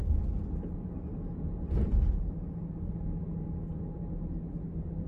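Car driving along a city street: a steady low rumble of road and engine noise with a steady hum, and a single knock about two seconds in.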